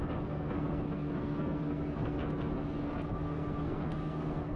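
Speedboat engine running steadily at speed, with wind buffeting the microphone and the wake rushing and splashing. The sound drops out briefly near the end.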